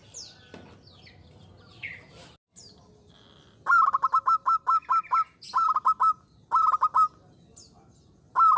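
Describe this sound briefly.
Zebra dove (perkutut) cooing.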